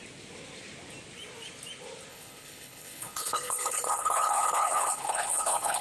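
Stainless steel bowl clattering, scraping and ringing on a concrete floor as a German Shepherd puppy pushes and drags it with its mouth. The clatter is loud and continuous from about halfway in; before that only faint sounds.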